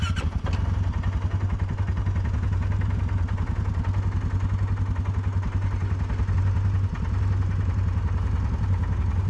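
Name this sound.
ATV engine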